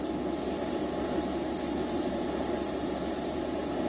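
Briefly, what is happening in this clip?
Airbrush spraying red lacquer paint onto a plastic test piece.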